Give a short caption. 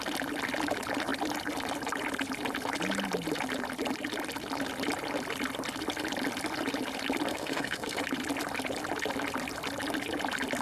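Steady rush of running water, unchanging throughout.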